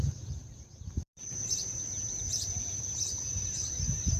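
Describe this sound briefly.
Insects giving a steady, high-pitched trill.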